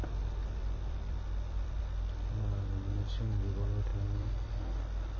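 A steady low hum, with a click just after the start and a man's voice faintly murmuring for about two seconds in the middle.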